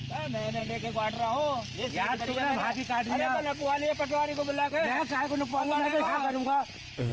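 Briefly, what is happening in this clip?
Men talking heatedly in Hindi, one voice after another with hardly a pause.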